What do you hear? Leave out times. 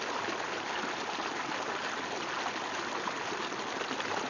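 Stream water rushing over boulders in a fast current, a steady, fairly faint rush of white water.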